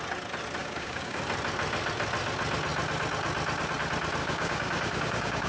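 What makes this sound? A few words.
tractor engine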